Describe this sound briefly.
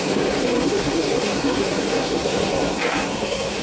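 A steady rush from a gas burner's flame under a frying pan, with sharp metallic clinks of the pan.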